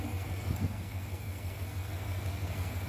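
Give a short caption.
An engine idling steadily with a deep, even throb, over the steady hiss of heavy rain.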